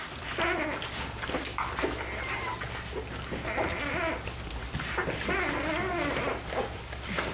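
Week-old Australian Kelpie puppies squeaking and whining as they nurse: a string of short, thin calls that bend in pitch, with a longer wavering whine about four and a half to five and a half seconds in.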